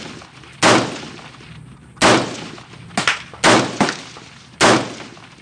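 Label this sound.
rifle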